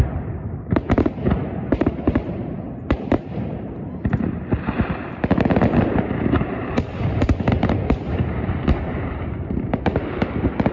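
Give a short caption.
Fireworks display: aerial shells bursting in many loud bangs that follow closely on one another, with no pause.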